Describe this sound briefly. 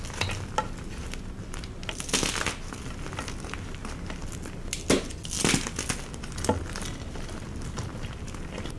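Blocks of gym chalk being crushed, giving irregular crisp crunches and crumbling.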